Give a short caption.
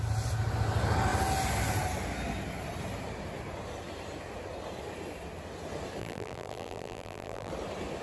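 Union Pacific diesel locomotive sounding its multi-note air horn as it approaches: three blasts, the last one the longest, typical of a grade-crossing warning.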